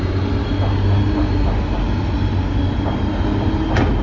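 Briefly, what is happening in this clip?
Komatsu PC200 hydraulic excavator working as it digs and loads a dump truck.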